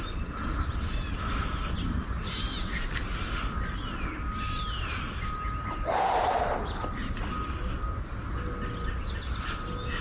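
A steady, high-pitched insect trill from a summer chorus, with faint chirps over it and one brief louder rush about six seconds in.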